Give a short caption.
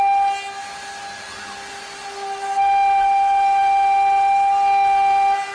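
CNC router spindle whining at a steady high pitch as its bit carves curved grooves into a wooden board.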